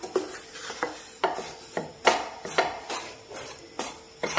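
Wooden spatula scraping and stirring dry gram flour (besan) in a stainless steel frying pan, a faint rasp about twice a second, as the flour is dry-roasted without ghee.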